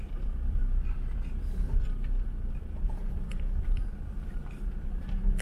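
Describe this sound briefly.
Jeep Wrangler driving on a snowy off-road track: a steady low engine and tyre rumble, with scattered knocks and rattles from the rough going.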